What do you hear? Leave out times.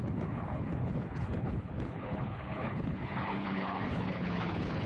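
P-51 Mustang's Rolls-Royce Merlin V12 engine running at display power as the fighter manoeuvres and passes overhead, loud throughout.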